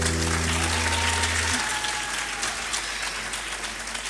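Audience applause from a live concert crowd, over the last acoustic guitar chord ringing out and dying away about one and a half seconds in. The applause slowly fades down.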